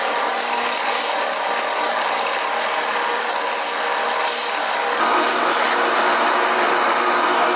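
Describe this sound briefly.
Drill press spinning a sanding drum while the edge of a laminated plywood workpiece is pressed and rubbed against it. The steady whir changes abruptly several times and is louder in the last part.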